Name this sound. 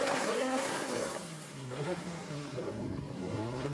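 car engine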